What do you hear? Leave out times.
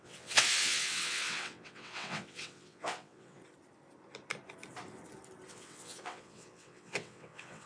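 Small clicks and taps of a screwdriver working the battery screws in a laptop's chassis.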